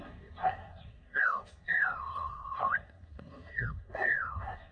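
Mông Cộc (H'Mong bobtail) puppy whining: five or so thin high whines that slide down in pitch, one of them drawn out for about a second around one and a half seconds in and turning up at its end.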